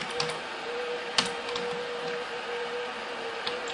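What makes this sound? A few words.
computer mouse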